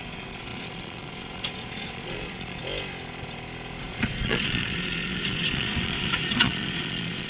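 Small moped engine running steadily as the moped is ridden, with a brief rise and fall in pitch about two and a half seconds in. Several sharp clicks and rattles from the bike come in the second half.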